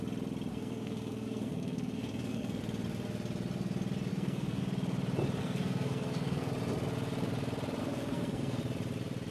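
Troy-Bilt TB30R riding mower's Briggs & Stratton OHV engine running steadily, a little louder from about three and a half seconds in and easing off near the end.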